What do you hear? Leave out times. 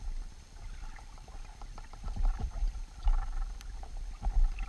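Underwater ambience picked up by a camera on the seabed: uneven low rumbling surges of moving water, with scattered sharp clicks and a faint steady hum.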